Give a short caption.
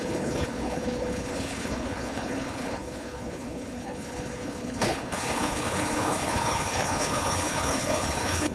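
Steady industrial machinery noise in a plywood factory, with a constant hum.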